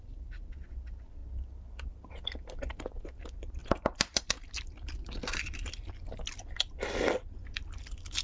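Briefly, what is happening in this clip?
Close-up crackling of eggshells being cracked and peeled by hand, with crunchy bites and chewing in between.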